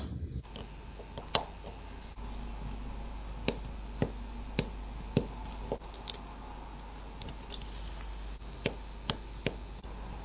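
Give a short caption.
Small sharp clicks and taps of steel watchmaker's tools and the movement holder against a wristwatch movement as it is handled and reassembled, about a dozen scattered at irregular intervals over a faint steady hum.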